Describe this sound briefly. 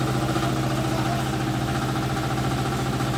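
Small single-cylinder stationary engine running steadily, driving a belt-driven rice milling machine, with a continuous mechanical hum.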